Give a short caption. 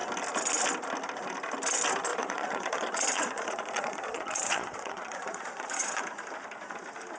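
A 12 hp Domestic Type A stationary gas engine running.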